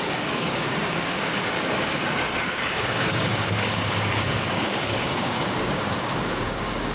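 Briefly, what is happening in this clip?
00 gauge model train, a Stanier 8F locomotive hauling car carrier wagons, running on the track: a continuous rolling rattle of wheels on rail, growing louder and fainter as the train passes.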